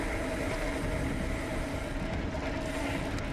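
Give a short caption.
Wind buffeting the microphone on a moving bicycle, over the rolling noise of its tyres and a steady hum.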